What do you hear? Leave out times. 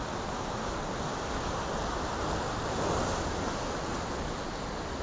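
Ocean surf breaking and washing around coastal rocks.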